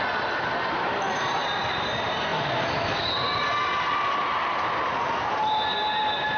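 Echoing gymnasium din during a volleyball match: a steady mix of voices from players and spectators, volleyballs bouncing and being struck, and scattered squeaks of sneakers on the hardwood floor.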